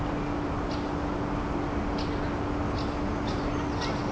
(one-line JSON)
{"title": "solingen-müngsten: müngstener brückenweg - the city, the country & me: on the bank of the wupper", "date": "2011-06-18 17:31:00", "description": "strange situation: this place has really changed in recent years. what you see on the maps no longer exists. so it was difficult to find the correct position. sound of the wupper river and the nearby weir, tourists and a plane crossing the sky...\nthe city, the country & me: june 18, 2011", "latitude": "51.16", "longitude": "7.14", "altitude": "123", "timezone": "Europe/Berlin"}